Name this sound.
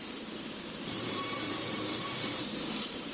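sawmill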